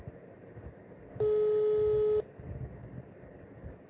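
Telephone line tone: one steady beep about a second long, starting about one and a half seconds in, the ringing tone heard while a call waits to be answered. Faint room noise lies under it.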